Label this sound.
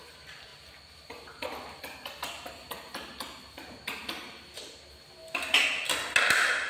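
plate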